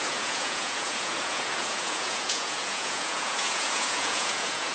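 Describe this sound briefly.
Heavy cyclonic downpour.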